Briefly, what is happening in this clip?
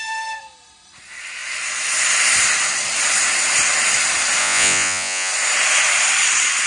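Steam locomotives at a station platform.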